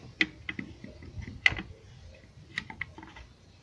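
Small irregular clicks and ticks of a capacitor's legs being worked into the plastic ZIF test socket of a component tester, the sharpest click about two seconds in.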